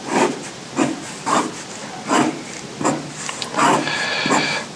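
Graphite pencil sketching on paper: faint, separate scratchy strokes about once every half second to second, with one longer, steadier stroke about four seconds in.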